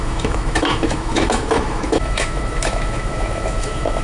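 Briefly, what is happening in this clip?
A few faint, light clicks and taps from a 1:43 scale model of a VAZ-2102 fire-service estate car being handled, its small hinged panels moved by hand.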